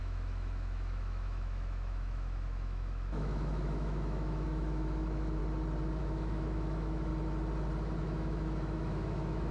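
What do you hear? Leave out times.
Telehandler engine running steadily as the machine drives, carrying a welder on its forks.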